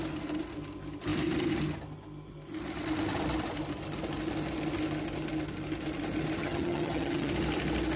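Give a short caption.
Industrial carpet binding machine running, stitching binding tape onto the edge of a sisal rug.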